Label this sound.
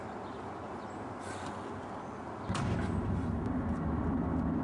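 car trunk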